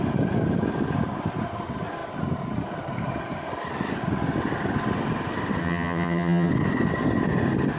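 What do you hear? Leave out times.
Small motorcycle being ridden, its engine running at a steady pitch under a fluctuating rumble of wind and road noise.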